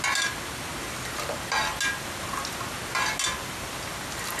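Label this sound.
spoon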